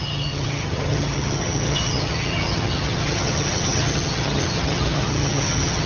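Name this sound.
birds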